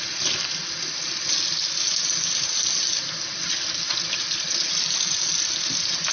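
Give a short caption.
Kitchen tap running into a soapy stainless steel sink while a sponge scrubs the basin.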